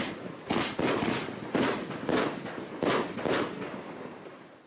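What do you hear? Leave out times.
A Luypaers Asiatic Cheetah 100-shot firework cake firing in quick succession.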